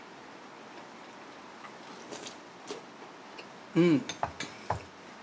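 Close-up eating sounds: a man chewing a mouthful of kwek-kwek (battered quail eggs), with light clicks of a glass sauce bowl and bamboo skewer, and a short hummed "mmm" about four seconds in.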